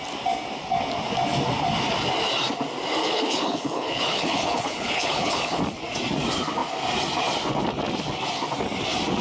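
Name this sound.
train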